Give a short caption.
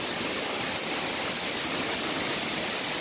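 Asenema Waterfall, a tall, narrow fall of water, pouring steadily: an unbroken rushing hiss of falling water.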